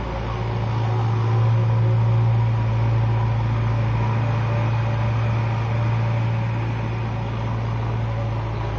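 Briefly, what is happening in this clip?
Heavy diesel engines running steadily: a loaded Tata SE 1613 tipper lorry manoeuvring and a JCB backhoe loader working.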